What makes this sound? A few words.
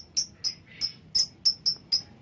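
lovebird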